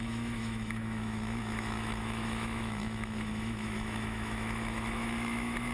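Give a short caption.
Racing motorcycle engine held at high revs on track. Its pitch is nearly steady, climbing and easing slowly.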